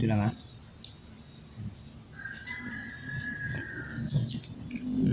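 Cricket chirping in a steady, rapid high pulse, with a faint held whistle-like tone for about a second and a half midway.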